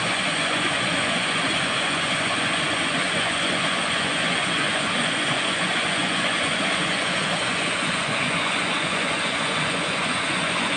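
Steady rushing of water from a small waterfall, an even, unbroken noise.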